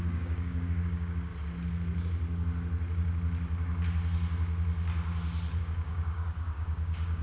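A light aircraft's piston engine and propeller running, heard from inside the cockpit of a tailwheel plane rolling on the ground. It makes a steady low drone.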